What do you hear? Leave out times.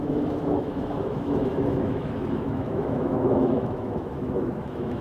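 Powered parachute's engine and propeller droning in flight.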